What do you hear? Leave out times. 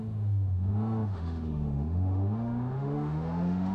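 Scion FR-S's 2.0-litre flat-four heard from inside the cabin: idling.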